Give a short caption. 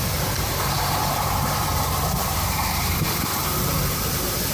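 Small diesel farm tractor engine running steadily while pulling a trailer loaded with sacks of rice across a field.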